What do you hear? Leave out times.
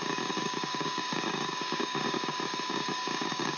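Receiver audio from a software-defined radio: a steady test tone over loud, even static hiss. The tone drops in level in steps, with a faint click at each step, and after the third step it is lost in the noise, showing how added attenuation (insertion loss) buries a received signal.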